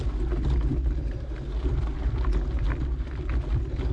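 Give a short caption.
Steady low rumble of a mountain bike riding a dirt trail: tyre roll and wind on the camera microphone, with scattered sharp clicks and rattles throughout.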